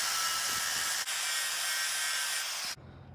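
Angle grinder grinding down a weld bead on the steel frame's step notch: a steady, high grinding noise that cuts off abruptly about two and a half seconds in.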